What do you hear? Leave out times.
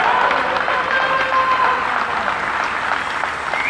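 Several men's voices shouting over steady rhythmic hand clapping.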